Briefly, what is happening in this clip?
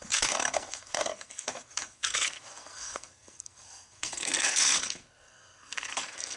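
Plastic TOMY toy train wagons and vans being shunted by hand along plastic track, rattling and clicking as they roll and couple together, in irregular bursts of clatter with sharp clicks between.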